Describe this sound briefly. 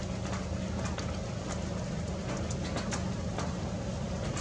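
Steady low mechanical drone, with scattered short clicks throughout.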